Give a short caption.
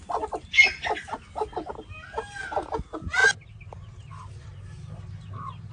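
Broody white Aseel hens on a nest of eggs, clucking in quick repeated pulses.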